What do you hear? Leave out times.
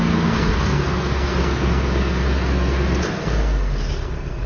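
Ford gas engine of a Bandit wood chipper running steadily.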